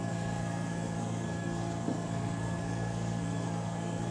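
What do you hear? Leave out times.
A boat's engine running steadily: a constant, even drone with no change in pitch.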